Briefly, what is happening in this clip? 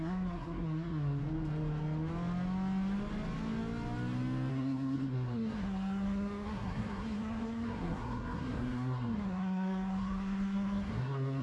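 Fiat Uno race car's engine heard from inside the cabin, revving hard and dropping back over and over as the car accelerates between corners.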